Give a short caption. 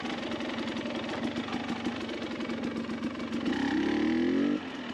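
2021 KTM 300 XC-W TPI two-stroke dirt bike engine, exhaling through an FMF spark-arrestor muffler, revving up and down in repeated bursts of throttle on tight singletrack.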